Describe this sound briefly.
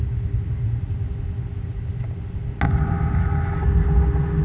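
Airliner cabin noise while taxiing.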